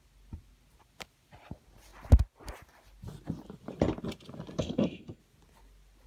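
Close handling noise: a few light clicks, one sharp knock about two seconds in that is the loudest sound, then a couple of seconds of rustling and clattering as the camera is moved down onto the carpet.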